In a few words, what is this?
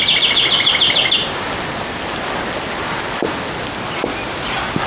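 bird, footsteps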